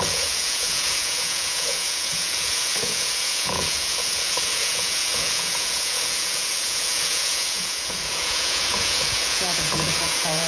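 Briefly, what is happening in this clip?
Diced onions, carrots and scallions sizzling loudly in hot oil and oxtail drippings in a pot.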